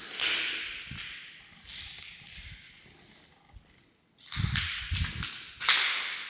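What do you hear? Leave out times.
Footsteps and scattered clicks and crunches of debris underfoot.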